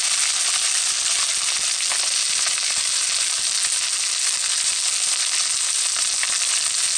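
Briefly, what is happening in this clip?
Scored pork belly frying in its own fat in a hot pan: a steady, high sizzling hiss with scattered small crackles and pops.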